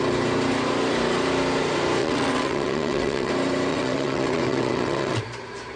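Electric buffer motor running while a freshly plated part is buffed, a steady hum whose pitch shifts a little, switched off and stopping abruptly about five seconds in.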